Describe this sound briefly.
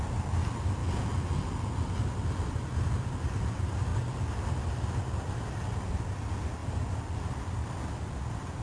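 Freight train's cars rolling past on the rails: a steady low rumble of wheels and trucks.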